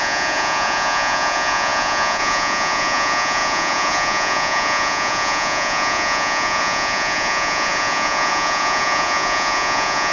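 Handheld hair dryer running on its high setting as the air blower for a brake-drum coal forge. It makes a steady rush of air with a constant high motor whine.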